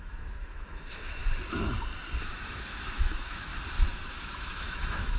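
Shallow sea surf washing and sloshing around a wader's legs, the wash swelling about a second in, with wind rumbling on the microphone.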